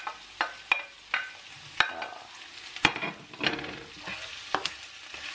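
Chicken, spice paste and chopped spring onions sizzling in a nonstick frying pan while a spatula stirs and tosses them. The hiss of the frying runs under a quick series of sharp knocks, about two a second, as the spatula hits the pan, each ringing briefly.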